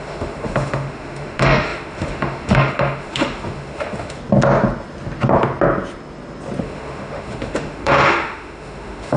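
A series of sharp knocks and clatters as objects are handled and set down on a wooden cutting board, about eight strikes at uneven intervals, the loudest about eight seconds in.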